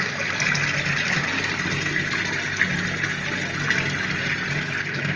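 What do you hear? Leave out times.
Zanussi top-load automatic washing machine filling: water jetting from the inlet into the drum in a steady rush, over a faint low hum.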